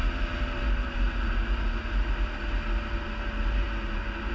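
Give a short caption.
The BMW 340i's 3.0-litre turbocharged B58 inline-six, heard at the sport exhaust tip, accelerates hard with its pitch rising through two gears. Each climb ends in a sudden drop in pitch at the gear change. For the rest of the stretch it runs steadily at a lower, slowly falling pitch, with wind rushing over the microphone throughout.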